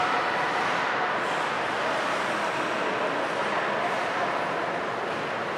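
Steady ambience of an indoor ice rink during a hockey game: a loud, even, continuous noise with no distinct hits or calls.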